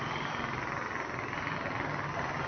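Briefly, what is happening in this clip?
City street traffic, with a motorbike engine growing steadily louder as it comes near.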